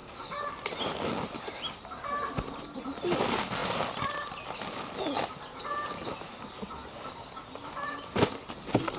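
Small birds chirping over and over in short downward chirps. Underneath are rustling, heaviest about three seconds in, and a couple of sharp knocks near the end as jackfruit are shifted and a plastic sack is spread out.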